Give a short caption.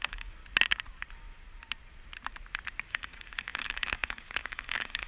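Rain falling, with irregular sharp taps of drops striking close to the microphone over a low wind rumble.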